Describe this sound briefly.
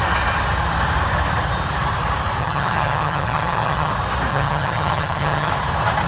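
Freight train of covered hopper grain cars rolling past, giving a steady rumble of wheels on rails.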